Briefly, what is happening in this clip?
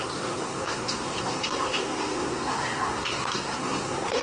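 Tennis racket hitting a ball.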